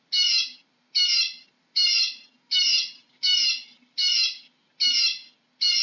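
Eurasian bullfinch giving a short call over and over, about nine calls at an even pace of roughly one every three-quarters of a second.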